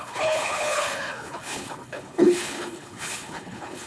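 A rooster crowing: one long call that sinks in pitch and ends about a second in. Then, about two seconds in, comes a sudden, louder knock followed by a lower, steadier sound.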